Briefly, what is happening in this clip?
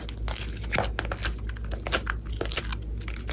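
Hands working soft modelling clay and plastic containers.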